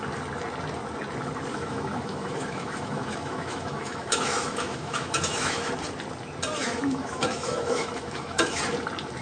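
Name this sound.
stirring spatula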